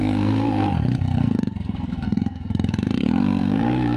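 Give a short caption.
Motorcycle engine revving hard in low gear as the rear wheel spins in loose dirt on a steep climb.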